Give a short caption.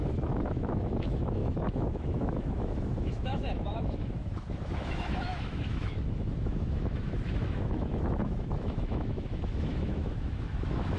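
Wind buffeting the microphone with a steady low rumble, over small waves washing up the shore around a beached outrigger boat.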